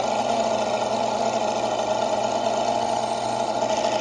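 Toyan L400 gasoline V8 model engine running steadily at an even speed, heard played back through a laptop's speaker.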